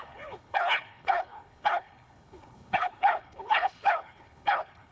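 A dog barking repeatedly in short, sharp barks, about ten of them at an uneven pace.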